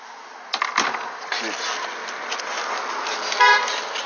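Two sharp plastic snaps about a second in as the side moulding's trim clips come free or click home, then scraping of the trim. Near the end comes a brief pitched toot, as loud as the snaps.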